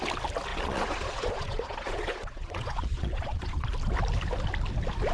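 Wind buffeting the microphone: a loud, steady low rumble with scattered rustles.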